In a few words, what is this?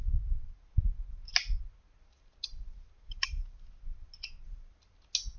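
computer keyboard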